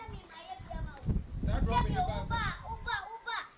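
Children's voices calling and talking over each other, with a loud low rumble that swells about a second in and fades before the end.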